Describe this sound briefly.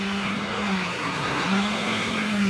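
Rally car engines driven hard on a gravel stage. First a Subaru Impreza rally car, its revs climbing and dropping through gear changes.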